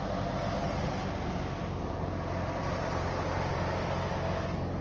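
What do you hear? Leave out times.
Tractor-powered grain thresher running steadily, its drum threshing the sheaves being fed into it, over the tractor's engine. The steady low engine note lies under a dense noise of threshing.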